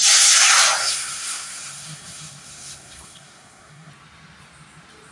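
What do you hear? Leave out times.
Water poured from a steel pot into an aluminium kadai.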